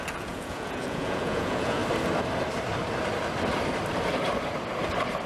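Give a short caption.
Vintage electric trams rolling along street track. The wheels and running gear clank and rattle over the rails, with many scattered knocks.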